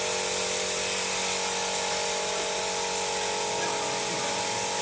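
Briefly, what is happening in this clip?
A small electric power tool's motor running with a steady whine.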